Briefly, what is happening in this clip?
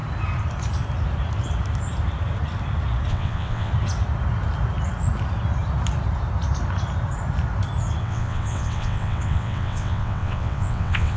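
Songbirds chirping and calling in short scattered notes over a steady low rumble, with a few light clicks.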